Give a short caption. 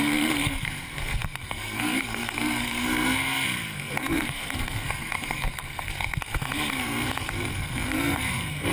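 KTM motocross bike engine revving hard and backing off again and again as the rider works the throttle around the track and over jumps.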